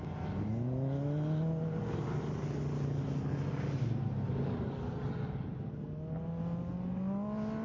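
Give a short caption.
Sand rail dune buggy engines revving, their pitch rising and falling over and over as the throttle opens and closes.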